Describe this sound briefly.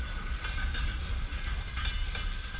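Freight wagons of a mixed goods train rolling past: a steady rumble of steel wheels on the rails, with a few brief sharp metallic noises standing out.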